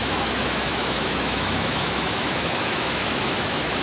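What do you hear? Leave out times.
A steady, even hiss of noise that does not change in level.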